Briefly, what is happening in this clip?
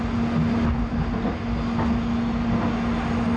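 Running noise inside a Railink airport train carriage, an electric multiple unit, on the move: a steady rumble of wheels and track with a constant mid-pitched hum over it.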